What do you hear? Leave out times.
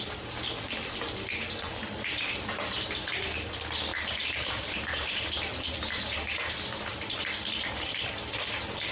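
A whole fish and garlic cloves frying in hot oil in a pan: a steady, dense sizzle with fast fine crackling.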